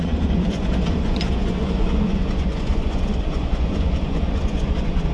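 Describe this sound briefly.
A 4x4's engine and drivetrain running steadily as the truck crawls over a rocky trail, heard from inside the cab: a steady low rumble with scattered clicks and knocks from rocks under the tyres and body rattles.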